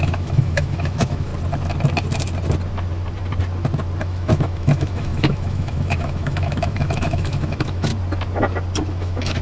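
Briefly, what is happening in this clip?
Scattered light clicks and taps of a hand screwdriver and small metal and plastic RC truck parts being handled on a workbench.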